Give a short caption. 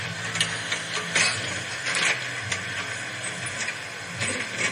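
Toy RC excavator's small electric gear motors whirring and ratcheting in short irregular spurts as it works its arm and tracks, over a steady motor hum.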